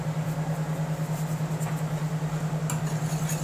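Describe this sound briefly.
A steady low hum with a regular pulse throughout.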